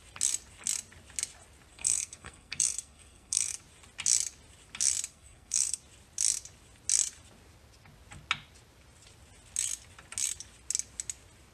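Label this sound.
ratchet wrench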